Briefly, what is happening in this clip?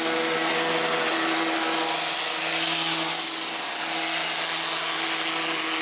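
Cart-mounted industrial electric pressure washer running, its motor and pump giving a steady hum under the loud hiss of the high-pressure water jet blasting marine growth off a fibreglass boat hull.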